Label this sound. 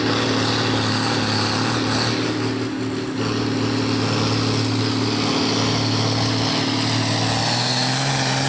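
tractor engine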